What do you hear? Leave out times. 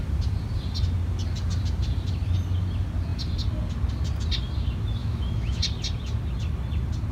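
House wrens' rapid, high ticking chatter in irregular spells, over a steady low rumble.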